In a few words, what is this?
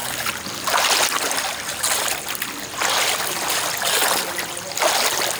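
water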